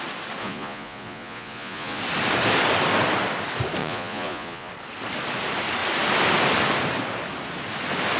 Sobieszewo, Fale - Sea waves on beach
Gdańsk, Poland, 31 August 2012, ~18:00